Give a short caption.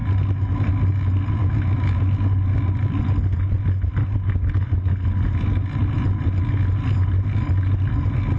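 Loud, steady low rumble of wind and riding vibration picked up by a GoPro camera mounted on a moving bicycle's seat post.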